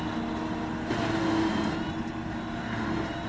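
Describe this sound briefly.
Case IH Magnum 310 tractor working under load with a trailed JF-Stoll forage harvester running behind it, the chopper and blower making a steady whine over the engine noise as it picks up grass and blows it into a trailer.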